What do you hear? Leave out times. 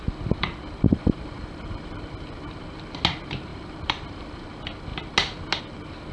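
Silicone pastry brush dabbing over a layer of shredded kataifi dough in a ceramic dish: scattered light crackles and taps.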